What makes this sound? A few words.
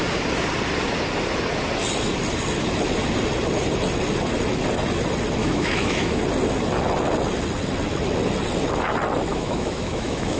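traffic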